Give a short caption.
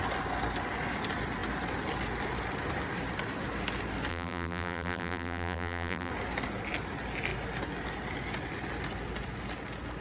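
Model train cars rolling past on their track.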